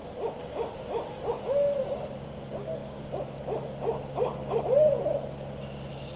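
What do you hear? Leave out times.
Distant barred owl giving its 'who cooks for you, who cooks for you-all' hoot, two phrases of quick rhythmic hoots, each ending in a longer note that rises and falls.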